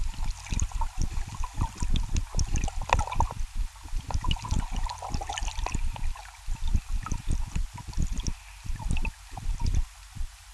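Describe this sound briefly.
Water heard underwater through a camera's waterproof housing: a steady low rumble of moving water with gurgling and many small scattered crackles and clicks.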